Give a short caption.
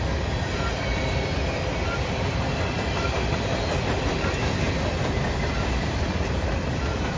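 Norfolk Southern grain train's covered hopper cars rolling past, steel wheels running on the rails in a steady, loud rumble and clatter.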